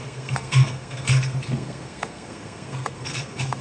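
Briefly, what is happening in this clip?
Small brass gauge fittings and a glass sight tube being handled and fitted onto a copper model boiler: irregular light metallic clicks and taps, with a faint low hum behind.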